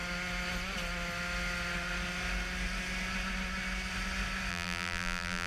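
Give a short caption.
Onboard sound of a two-stroke racing kart engine at speed. The revs drop into corners and climb out of them several times, staying high and steady along a straight in the later part.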